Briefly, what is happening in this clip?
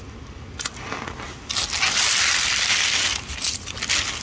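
Chickens pecking at popcorn in the grass: a string of sharp, irregular pecking clicks and crunches.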